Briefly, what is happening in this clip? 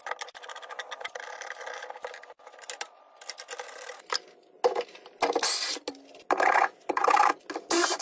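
Hand tools working on copper and brass pipe fittings: a string of clicks, scrapes and rattles.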